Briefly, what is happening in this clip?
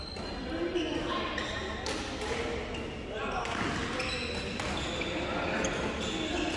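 Badminton hall din: chatter from players and onlookers, with scattered sharp hits of rackets on shuttlecocks from the courts, echoing in the large hall.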